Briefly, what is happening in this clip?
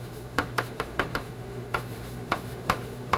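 Chalk writing on a blackboard: a run of short, sharp, irregular taps and scratches as the chalk strikes and drags across the board.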